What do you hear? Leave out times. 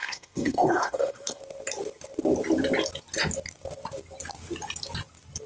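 Onion, garlic and ginger paste sizzling in hot oil in a kadhai, with irregular crackles and pops as it fries toward golden brown. A few short pitched sounds come in faintly behind it.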